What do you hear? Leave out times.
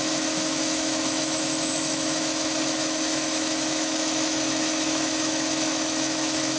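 Chinese mini lathe running steadily while a 5 mm solid carbide blue nano boring bar cuts a bore in 316 stainless steel: an even machine hum with a constant high whine over it.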